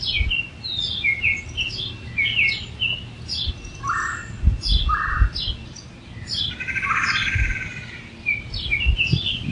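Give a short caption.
Songbirds chirping.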